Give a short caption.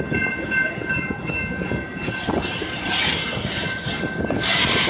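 Freight train cars rolling past close by, their wheels rumbling and clattering on the rails, with a faint steady high whine over the noise.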